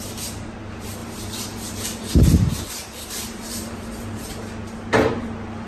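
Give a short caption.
Knocks and thuds of a fish being handled on a stainless-steel counter.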